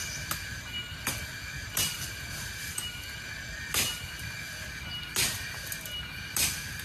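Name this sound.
bamboo pole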